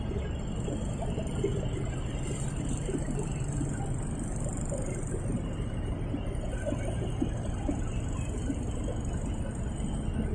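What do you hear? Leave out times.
Steady low mechanical hum with a hiss over it, the running noise of workshop machinery, with a few faint light ticks scattered through it.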